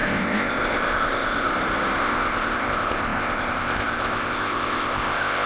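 Kawasaki Ninja 250R's parallel-twin engine running hard at high revs, dipping briefly near the start and then climbing gently again. It sits over a loud, steady rush of wind on the onboard microphone.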